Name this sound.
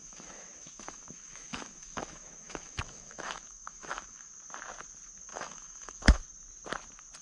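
footsteps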